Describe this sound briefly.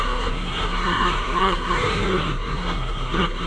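Onboard sound of a shifter kart's 125cc two-stroke single-cylinder engine running hard at racing speed, its high-pitched note holding near the top of the revs. The pitch drops and climbs back a few times as the kart slows and accelerates again for corners.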